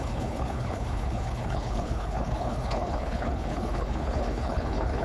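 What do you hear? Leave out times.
Case 1150 crawler bulldozer's diesel engine running steadily as the machine drives on gravel.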